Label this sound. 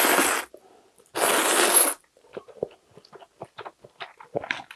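noodle slurping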